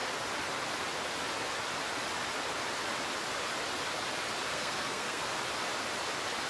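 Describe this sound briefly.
Homemade jet engine running at high thrust, a loud, steady jet roar.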